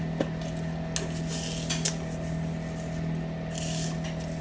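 Dried parsley shaken from a plastic spice jar into a pot, a soft brief rustle about four seconds in, over a faint steady hum and a few light clicks of jar handling.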